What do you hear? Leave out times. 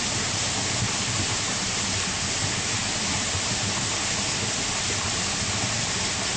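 Waterfall falling steadily, an even rush of water.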